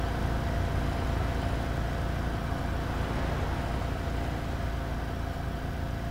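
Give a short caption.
Cars driving past on a road.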